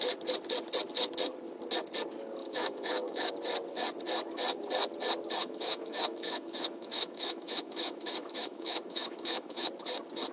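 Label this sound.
whetstone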